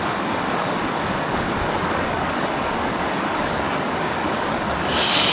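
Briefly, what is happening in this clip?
Steady rushing noise of strong wind buffeting the microphone, mixed with running water from a river weir.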